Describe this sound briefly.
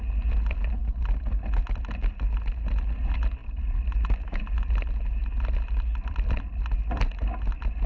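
Mountain bike descending a dirt trail at speed: steady wind buffeting on the handlebar camera's microphone over the rush of tyres on loose dirt, with scattered sharp knocks and rattles as the bike hits bumps.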